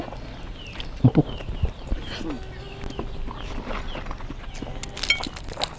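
Close mouth sounds of people eating by hand: chewing and lip smacks, with a couple of brief murmurs. Short falling bird chirps repeat in the background.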